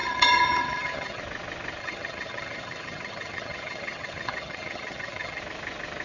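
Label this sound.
crossing bell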